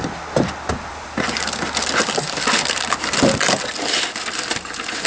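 Hands rummaging in a cardboard shipping box. A few knocks of cardboard come first, then from about a second and a half in a steady run of crackling, rustling packing material, loudest near the end.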